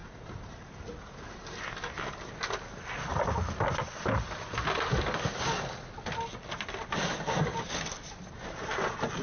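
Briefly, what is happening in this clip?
Manual sand-mining work with hand tools: irregular scrapes, knocks and rattles of shovels, a wire sieve and stones against steel wheelbarrows.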